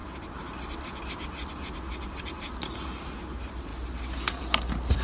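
A paintbrush's bristles scrubbing paint into the embossed brick plasticard of a model chimney stack: a faint, steady scratching with a few light ticks near the end.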